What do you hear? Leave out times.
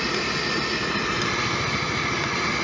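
Steady roar of a street-stall gas burner at full flame under a large aluminium kadai of simmering Maggi broth.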